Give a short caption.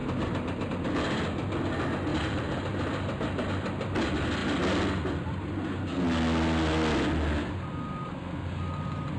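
Several Caterpillar hydraulic excavators, a 336D in front, running their diesel engines on demolition work.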